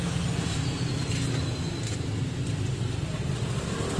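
Steady low drone of a motor vehicle engine running in the background.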